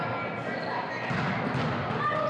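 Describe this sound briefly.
Volleyball rally in a large, echoing gym hall: a series of sharp thuds from the ball being struck by hands and arms and hitting the hardwood floor, spaced irregularly through the play.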